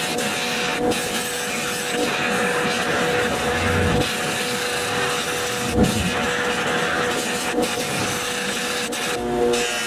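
Electric bench buffer running with a steady motor hum while a small pressed-metal toy part is held against its spinning cloth buffing wheel, giving a continuous rubbing hiss. The hiss dips briefly near the end as the part is shifted on the wheel.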